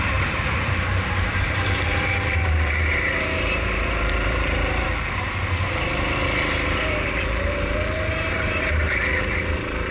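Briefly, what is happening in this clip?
Go-kart engine heard onboard, its pitch climbing under acceleration and dropping off several times as the kart goes through the straights and corners, over a low rumble of wind on the microphone.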